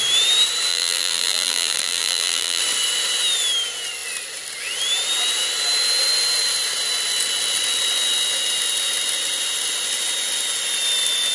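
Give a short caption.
Hand-held electric power tool working wood, with a high motor whine.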